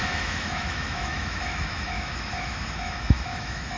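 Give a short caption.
Japanese railway crossing bell clanging in a steady, fast repeating rhythm, while a train passes through the crossing.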